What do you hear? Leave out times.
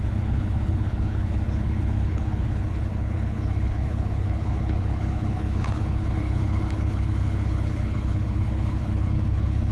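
Morgan Roadster 3.7's V6 engine idling steadily.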